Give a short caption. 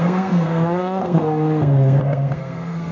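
Rally cars coming through a tight bend one after another, engines revving hard and climbing through the gears, each rising sweep cut off by a quick shift.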